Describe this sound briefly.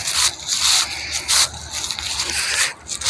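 Irregular rustling and scraping.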